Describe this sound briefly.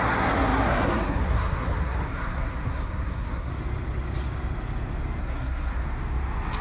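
Road traffic passing by.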